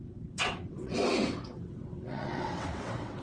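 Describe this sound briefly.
A woman breathing out heavily in several short, breathy blasts, like sighs or snorts.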